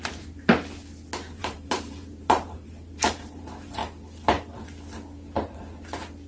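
Kitchen knife cutting slices from a block of pressed pig's-head meat on a metal tray: a run of short, sharp clicks and knocks, about two a second and unevenly spaced, some louder than others.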